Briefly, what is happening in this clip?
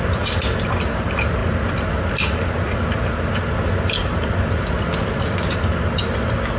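Close-up chewing of thick-cut french fries: irregular, crisp little mouth clicks over a steady low hum.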